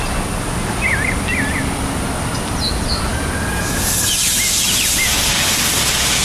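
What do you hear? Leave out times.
Small birds chirp now and then over a low outdoor rumble.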